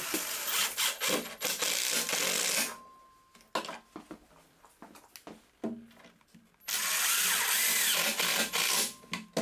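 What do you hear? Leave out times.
Power drill driving pocket-hole screws into a plywood cabinet top.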